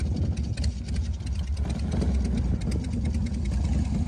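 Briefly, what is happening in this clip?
Motorcycle engine running steadily while being ridden.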